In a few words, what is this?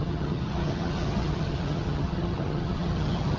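ferry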